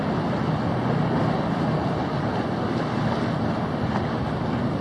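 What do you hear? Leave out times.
Steady wash of wind and lapping lake water.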